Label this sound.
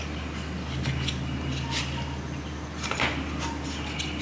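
object handling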